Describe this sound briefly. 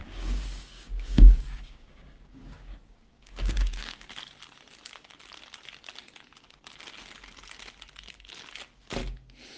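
Cardboard microphone box being unpacked by hand: the printed sleeve slid off and the lid lifted, with rustling and scraping of card and paper and several sharp knocks.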